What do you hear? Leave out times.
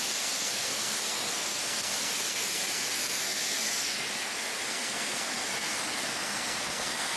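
Steady rush of a small waterfall and the shallow stream below it running over flat rocks.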